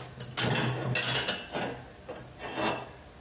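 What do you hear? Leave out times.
Metal wheel-hub parts scraping and clinking as a hub is slid onto and off freshly ground wheel studs to test the fit.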